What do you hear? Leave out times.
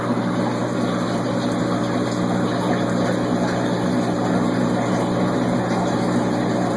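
Saltwater aquarium pumps running steadily: a low electric hum under a constant rush of circulating water.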